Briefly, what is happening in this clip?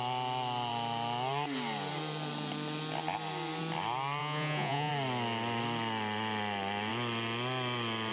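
Poulan Pro 655 boost-ported two-stroke chainsaw running at full throttle, cutting through a large log.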